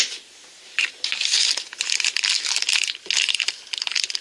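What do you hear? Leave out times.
Plastic blind-box toy packaging crinkling and tearing as it is opened by hand.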